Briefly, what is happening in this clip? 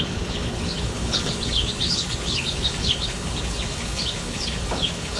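Many small birds chirping.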